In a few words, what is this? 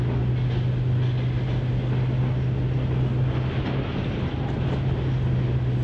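engine and train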